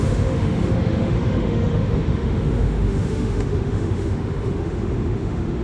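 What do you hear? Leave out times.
Automatic car wash heard from inside the car: a steady rumble of the wash machinery and water spraying against the windows, with a machine hum that slowly drops in pitch.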